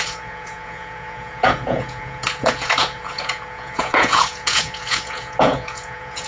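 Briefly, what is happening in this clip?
Hands handling a cardboard trading-card box, plastic-wrapped packs and cards on a tabletop: a run of light clicks, taps and knocks.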